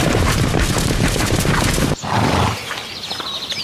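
Hooves of a herd of wild horses galloping through snow: a dense, fast drumming of hoofbeats. It cuts off suddenly about two seconds in, leaving a quieter background with a few faint high chirps.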